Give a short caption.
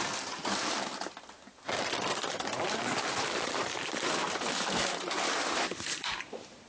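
Plastic grocery packaging crinkling and rustling in irregular bursts as bags and packages are handled and shelved.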